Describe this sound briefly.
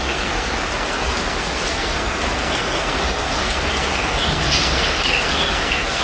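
Steady rain falling on dense leafy trees, an even hiss of drops pattering on the leaves.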